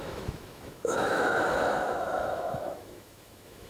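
A man's deep breath out during a slow floor exercise, starting abruptly about a second in and lasting about two seconds.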